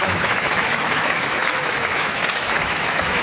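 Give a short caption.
Audience clapping steadily in one long, unbroken round of applause.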